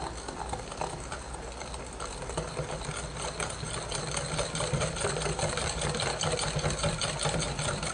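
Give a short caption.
Wire balloon whisk beating a thin liquid batter in a glass mixing bowl: a rapid, even clatter of the wires tapping and scraping against the glass.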